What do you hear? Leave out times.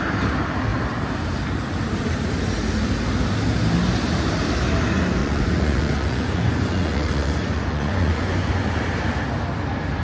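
Road traffic passing along a street: a steady rumble of vehicles.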